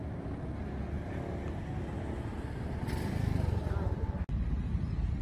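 Roadside street noise: a steady low traffic rumble with faint voices in it, and a brief louder hiss about three seconds in. The sound cuts off suddenly near the end and gives way to a duller outdoor rumble.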